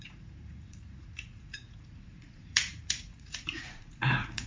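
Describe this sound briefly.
Close-up eating sounds of king crab leg meat.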